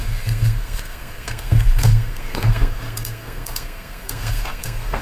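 Trading cards being handled and set down: scattered soft clicks and taps of card stock, over a faint steady low hum.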